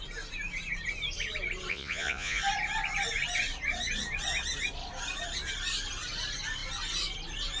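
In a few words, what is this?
songbirds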